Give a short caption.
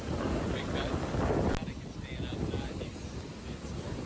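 Strong onshore storm wind buffeting the microphone over the steady rush of heavy surf breaking on the beach.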